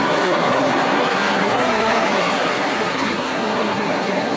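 DB Class 103 electric locomotive and its coaches running past along a station platform: a steady, loud rolling and rail noise.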